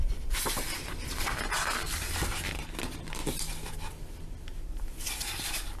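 Thick pages of a large hardcover art book being turned by hand, two at a time: a string of short paper rustles and swishes, one with each turn.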